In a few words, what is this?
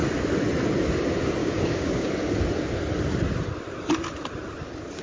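wind and surf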